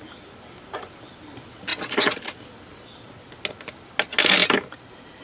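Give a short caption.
Handling sounds of small pieces of firm polymer clay cane being picked up and set down on a work surface: short clusters of light clicks and clatter, about four of them with quiet gaps between.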